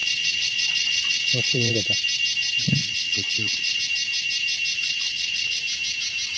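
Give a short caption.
A wild animal's high-pitched call.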